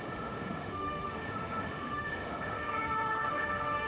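Emergency-vehicle siren sounding steadily over city street traffic noise.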